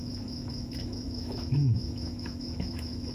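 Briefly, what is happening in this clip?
Crickets chirp steadily in the background over a low, steady hum. Scattered small clicks and smacks come from eating fried fish by hand.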